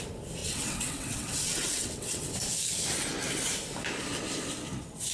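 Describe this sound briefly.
A sheet of paper being folded by hand.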